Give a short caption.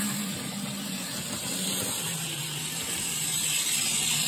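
O gauge toy train running on three-rail track: a steady motor hum and wheel rumble over a hiss.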